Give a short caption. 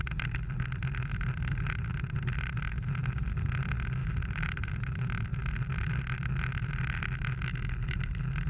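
Steady low rumble of road racing bicycles rolling at speed on asphalt in a pack, road and wind noise picked up by a camera mounted on a bike, unbroken throughout.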